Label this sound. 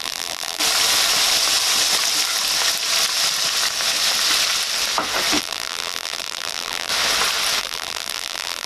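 frying food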